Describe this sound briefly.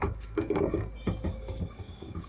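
The plastic housing of a Prestige induction cooktop being handled and taken apart: irregular clicks, knocks and clatter as the unit is turned over and its casing opened.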